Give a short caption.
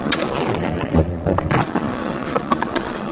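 Skateboard wheels rolling on concrete, with repeated sharp clacks of the board's tail popping and the board landing.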